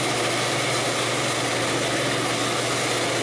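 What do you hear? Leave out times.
Walk-in cooler evaporator fan running steadily: a constant rush of moving air over a low hum.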